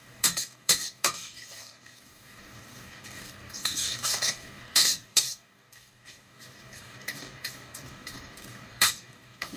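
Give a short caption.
Spatula scraping and knocking irregularly against a stainless steel pan as creamy carbonara pasta is tossed, with light sizzling from the sauce.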